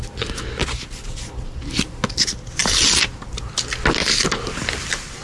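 Backing paper being peeled off an adhesive caution label, with light paper handling: a short tearing rasp about two and a half seconds in, then a few sharp clicks.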